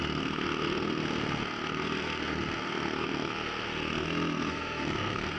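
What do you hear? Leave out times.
Milwaukee M18 Fuel Sawzall cordless reciprocating saw with a heavy-duty wood blade, cutting through raw, wet green wood.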